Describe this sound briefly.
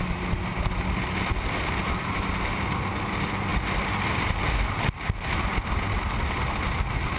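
Road noise from a vehicle driving at speed, heard from a camera mounted on its outside: steady rush of tyres on pavement and wind over the microphone, with the engine running underneath.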